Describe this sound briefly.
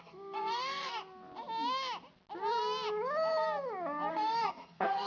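A newborn baby crying in repeated short rising-and-falling wails, with a Siberian husky howling along in longer, steadier held notes.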